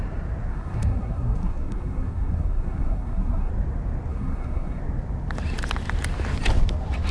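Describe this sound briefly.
A fishing reel being cranked on a retrieve.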